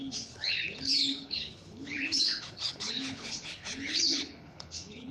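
Rose-ringed parakeet chicks calling: a rhythmic run of harsh calls, about three every two seconds, mixed with higher chirps.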